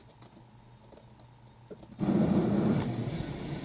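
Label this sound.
blender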